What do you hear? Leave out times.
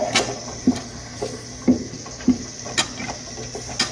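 Jensen 50 toy steam engine starting from cold: irregular sharp spits and clicks as condensed water is blown out of the cold cylinder, over a steady high hiss.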